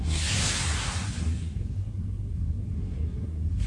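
A woman breathing out audibly during a Pilates seated spine stretch, curving forward: one long breath of about a second and a half near the start and another beginning near the end, over a steady low hum.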